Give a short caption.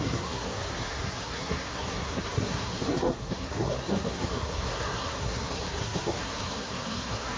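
Steady mechanical noise of an airport ramp, with a few short knocks and clanks scattered through it.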